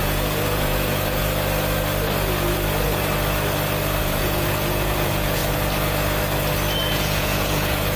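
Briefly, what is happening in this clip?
Aquarium pump running with a steady low hum and faint hiss.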